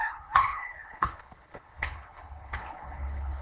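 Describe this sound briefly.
Machete chops into an areca palm trunk high overhead.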